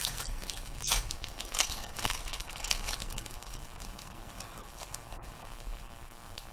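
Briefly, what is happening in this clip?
Foil trading-card pack wrapper being torn open and crinkled in gloved hands.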